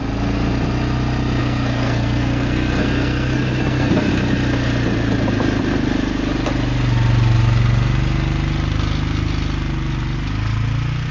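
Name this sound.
ATV engine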